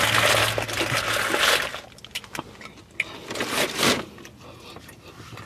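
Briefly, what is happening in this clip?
Close-up chewing of crispy seasoned French fries with the mouth closed.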